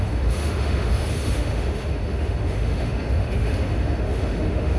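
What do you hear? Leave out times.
Loaded autorack freight cars rolling past with a steady low rumble of wheels on rail.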